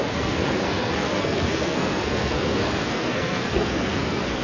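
Sea waves washing onto a stony beach: a steady rush of surf.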